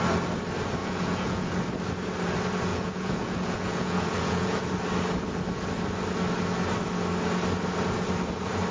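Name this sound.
boat motor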